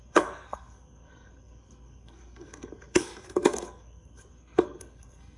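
A plastic-lidded paper drink cup knocking on a wooden table as it is tipped over and set back down: a handful of sharp, separate knocks with quiet between them, the loudest a little past the middle.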